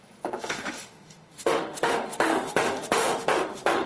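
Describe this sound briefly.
Dead blow hammer blows driving the rotor shaft out of an electric motor's end bell bearing: a couple of separate knocks.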